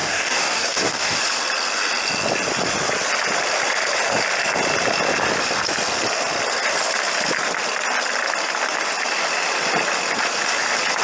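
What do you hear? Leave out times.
Mountain bike riding down a rocky, stony dirt trail: tyres running over dirt and loose stones, with constant clatter and rattling from the bike.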